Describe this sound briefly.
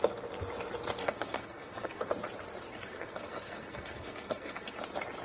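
Fish fillets in melted butter simmering faintly, with a small steady crackle of bubbling juices.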